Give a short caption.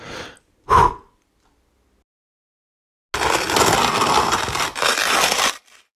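Hario Skerton Plus hand grinder crushing coffee beans between its burrs as the crank is turned: gritty crunching in two bursts.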